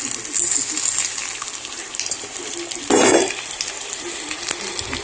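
Whole green capsicum sizzling and crackling in a steel kadhai, nearly cooked through, with a louder crackle about three seconds in.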